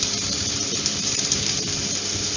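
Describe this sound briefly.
Cheese gyoza frying in hot oil in a frying pan: a steady sizzle with scattered crackling pops.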